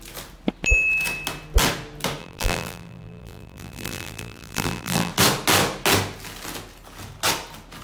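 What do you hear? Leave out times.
Clear plastic protective film crackling and crinkling as it is peeled off a stainless steel refrigerator door, in irregular sharp snaps and rustles.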